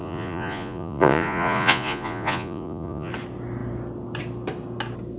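Kitchen utensils knocking: one loud knock about a second in, then a handful of lighter clicks and taps, over a steady low hum.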